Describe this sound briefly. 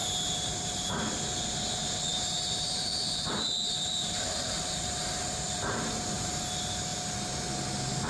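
5-axis CNC machining center's spindle running as it mills a laminated timber beam: a steady high whine over a hiss.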